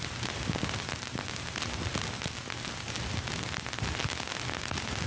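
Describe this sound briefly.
Steady static hiss dotted with frequent faint pops and crackles, like the surface noise of old film or a worn record.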